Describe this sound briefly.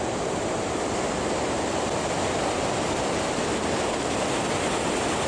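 Surf breaking on a sandy beach.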